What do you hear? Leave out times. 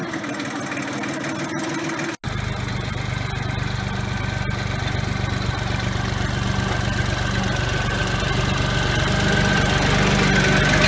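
Compact tractor engine running steadily while pulling a pipe-burying subsoiler through turf.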